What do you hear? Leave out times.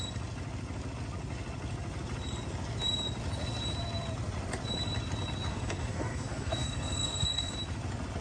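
ATV engines running as several quad bikes ride along a dirt trail, a steady low rumble.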